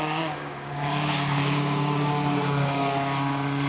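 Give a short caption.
Hillclimb race cars at full throttle, one after another, each engine revving up hard and dropping back as it shifts gear. The sound changes abruptly several times as one car's run gives way to the next.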